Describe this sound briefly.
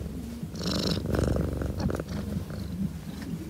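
A cat purring steadily and close by.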